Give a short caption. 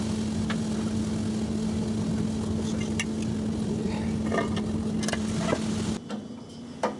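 Small engine of a Kalmo GC-K300 slope mower running steadily.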